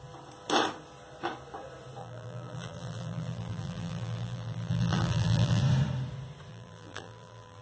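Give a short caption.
Light clicks and knocks as slices of toast are turned by hand on a nonstick tawa.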